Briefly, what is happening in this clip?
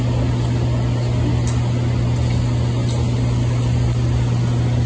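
A steady low hum that does not change, under faint, indistinct voices.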